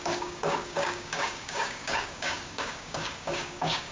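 Spatula scraping and stirring scrambled egg whites around a frying pan on a gas flame, in short strokes about three a second.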